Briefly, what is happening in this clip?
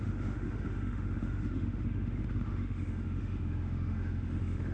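Honda CB1100SF X-Eleven's inline-four engine running steadily at low speed, picked up by a helmet camera.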